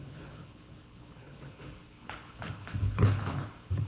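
A pause in a quiet room with a low hum, a few faint clicks, and a brief soft thump with a rustle about three seconds in.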